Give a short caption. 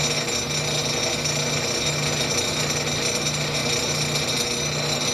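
South Bend Model A lathe running under its electric motor and belt drive while taking a light finishing facing cut across a 1.5 in nut threaded onto the spindle. A steady machine whine with a low hum that throbs at an even rhythm.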